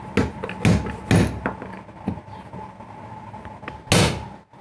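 Metal parts of a Mahindra 575 tractor's starter motor knocking together as the yoke housing is seated over the armature: sharp knocks, three in the first second and a half, a few lighter taps, then two louder knocks near the end.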